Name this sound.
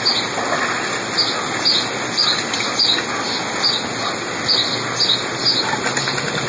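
bird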